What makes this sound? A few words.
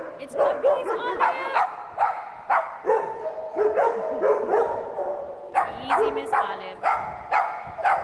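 dog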